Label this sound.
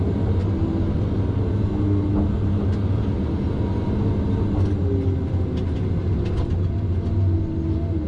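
skidder engine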